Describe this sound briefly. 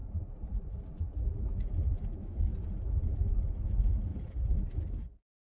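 Road and engine noise from inside a moving car: a steady low rumble with a few faint ticks and rattles.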